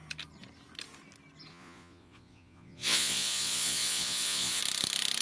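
After a few faint clicks, a Parkside X20V cordless impact wrench set to its 300 Nm level hammers on a car wheel nut for about two and a half seconds, with a loud rapid rattle that stops abruptly.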